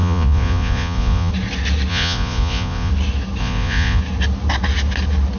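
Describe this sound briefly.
Hands handling a hard plastic battery case lined with molded EVA foam: soft rubbing and scraping.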